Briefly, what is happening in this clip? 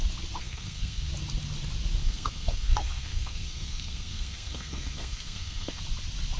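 Mallard ducks feeding among rocks in shallow water, giving short soft calls and small splashing and dabbling sounds, a scatter of brief clicks over a steady low background rumble.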